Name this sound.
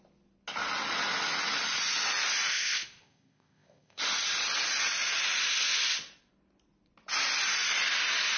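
steam cleaner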